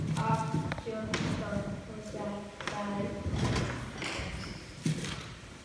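Children's voices speaking in short phrases on a stage, picked up in a large hall, with a sharp knock about four and a half seconds in.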